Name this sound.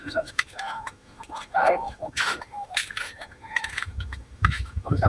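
speech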